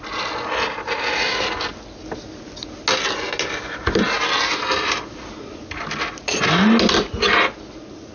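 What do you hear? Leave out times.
Plastic Wi-Fi antenna base and its cables being handled: uneven rubbing and scraping, with a few sharp clicks.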